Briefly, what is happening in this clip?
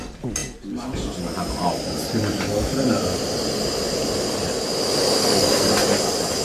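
Backpacking gas stove burner running at a steady rushing hiss under a pot, after a few clinks of pots and cutlery and brief voices.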